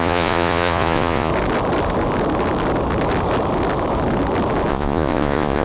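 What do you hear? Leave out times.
Wind and airflow rushing over the microphone of a wing-mounted action camera on a flying RC plane: a loud, steady rush.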